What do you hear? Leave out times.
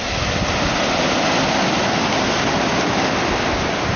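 Ocean surf.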